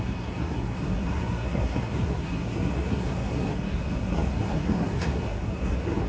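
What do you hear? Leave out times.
Subway train running at speed, heard from inside the carriage: a steady rumble of wheels on track with a faint steady high whine.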